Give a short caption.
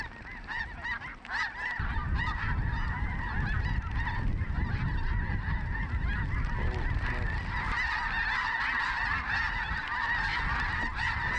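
A huge flock of snow geese calling overhead: a continuous din of many overlapping high yelps and honks.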